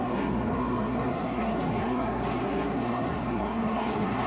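MTR M-train's traction equipment whining with several steady tones over the rumble of the car as the train starts to pull away from the platform. This is the eerie start-up wail the uploader calls 鬼叫 ('ghost screaming').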